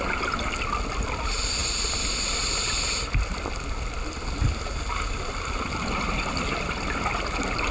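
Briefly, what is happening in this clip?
Scuba diver breathing through a regulator, heard underwater.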